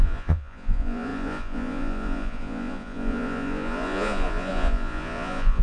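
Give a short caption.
KTM EXC two-stroke enduro motorcycle engine ridden along a rough trail, pitch rising and falling over and over as the throttle is opened and closed, with knocks and clatter from the bike going over bumps.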